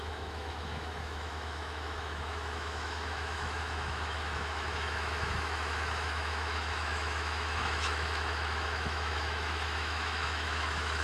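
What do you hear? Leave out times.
John Deere 7920 tractor's six-cylinder diesel engine running steadily while it pulls a Horsch Joker disc cultivator through the soil, growing louder as the tractor comes closer.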